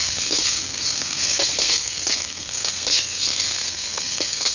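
Pasta and chanterelle mushrooms sizzling in hot oil in a steel wok, with frequent short scrapes and clinks as two metal utensils toss the food against the pan.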